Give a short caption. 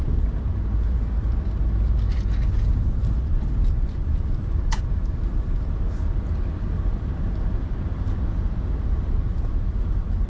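Steady low rumble of a car's engine and tyres heard from inside the cabin while driving, with a few sharp clicks along the way.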